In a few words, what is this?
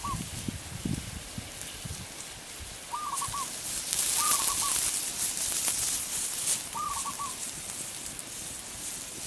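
bird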